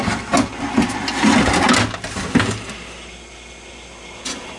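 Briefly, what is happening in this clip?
Knocks, clunks and rubbing from handling an old wooden radio cabinet and its metal chassis.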